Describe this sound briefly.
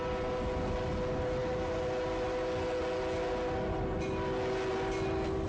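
Union Pacific diesel locomotives' air horn sounding a short blast.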